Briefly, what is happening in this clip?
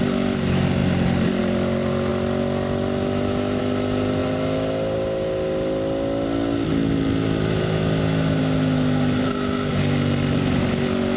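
Ducati 848's 849 cc L-twin engine at racing speed, its note climbing, breaking off and dropping again several times as the bike accelerates, shifts and slows through the corners.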